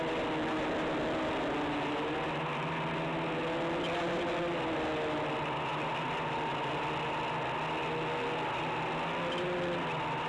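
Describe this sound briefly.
Brushless outrunner motors and propellers of a DIY quadcopter in flight, heard up close: a loud, steady buzz with whining tones that drift up and down in pitch as the flight controller varies the motor speeds.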